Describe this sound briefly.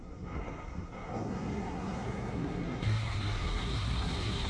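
Cammed 5th-gen Camaro SS V8 heard from inside the car as it pulls from a 40 mph roll.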